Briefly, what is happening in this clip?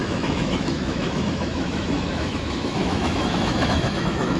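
Empty coal cars of a Union Pacific freight train rolling steadily past at track level: a continuous rumble with the wheels clattering over the rails, swelling slightly a few times as cars go by.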